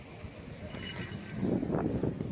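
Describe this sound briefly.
A motor vehicle going by on the nearby road.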